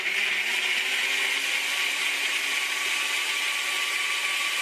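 NutriBullet RX 1700-watt blender running steadily, its extractor blade whirring through frozen pineapple and mango chunks in coconut water. The motor starts right at the beginning, as soon as the cup drops onto the base, at the start of its automatic one-minute cycle.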